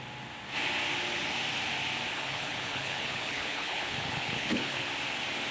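A steady, even rushing hiss that starts abruptly about a second in and holds level, with one short knock about three-quarters through.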